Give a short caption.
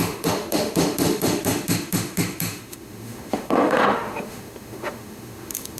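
A hammer tapping a punch set in the notch of a doweling jig's metal adjustment plate.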